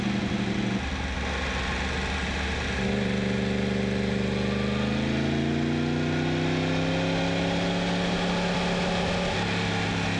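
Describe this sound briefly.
Yamaha MT-10's crossplane inline-four engine running under load, its pitch climbing and falling again and again as the throttle is opened and closed.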